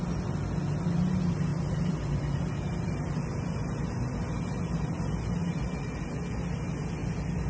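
A steady low rumble of background noise, even and unbroken, with no distinct events.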